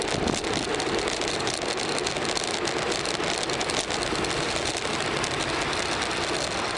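Continuous loud noise of riding a Brompton folding bicycle along a city street: wind on the microphone and road rumble, with many small clicks and rattles through it.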